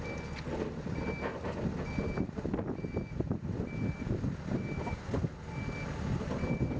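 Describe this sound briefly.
Ex-Channel Tunnel RFS diesel-hydraulic narrow-gauge locomotive running as it moves slowly along the track.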